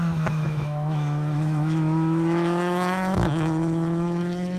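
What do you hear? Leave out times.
Turbocharged 2-litre BTCC touring car engines running hard through a bend, the engine note dropping and climbing again with lift-off and gear changes. Several sharp cracks and bangs from the anti-lag system are heard along the way.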